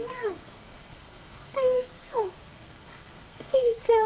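A 4-month-old baby's short cooing squeals: four separate calls, the first rising and falling in pitch at the start, then a level one and a falling one about two seconds in, and a brief falling one near the end.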